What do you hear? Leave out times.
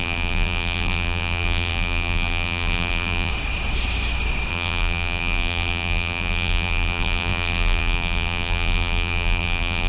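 Night-time outdoor ambience: a steady chorus of insects.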